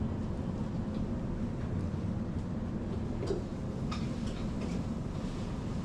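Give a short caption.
Metal spoon and ladle clinking and scraping against steel bowls and pans as cooked spätzle is tossed and spread, over a steady low rumble of kitchen machinery.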